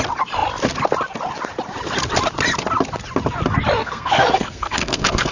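Chickens clucking and squawking in short, scattered calls while being handled, with repeated sharp knocks and scuffing among them. A louder squawk comes at the very end.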